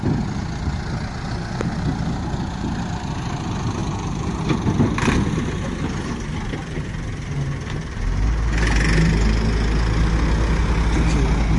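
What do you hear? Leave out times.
Diesel engines of a Hyundai wheeled hydraulic excavator and a farm tractor running close by.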